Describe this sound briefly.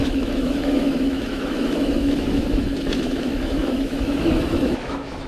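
Mountain bike being ridden on a dirt trail: rough wind rumble on the camera's microphone with tyre noise and a steady low hum.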